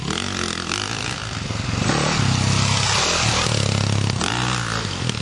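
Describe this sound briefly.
Husaberg FE450e dirt bike's single-cylinder four-stroke engine being ridden hard, the revs climbing and dropping again and again over a constant rush of wind and dirt noise.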